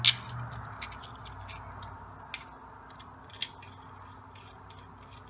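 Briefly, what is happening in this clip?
Hands handling and fitting small 3D printed plastic parts and a stepper motor.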